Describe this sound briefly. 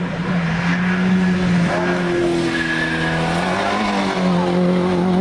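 Small hatchback race car's engine pulling hard at high revs through a hairpin on a hillclimb, its note holding steady with two brief dips and recoveries.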